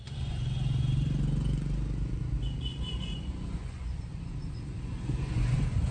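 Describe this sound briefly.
Cabin sound of a Maruti Suzuki A-Star's small three-cylinder petrol engine and road noise while driving in city traffic, a steady low rumble, with voices talking over it.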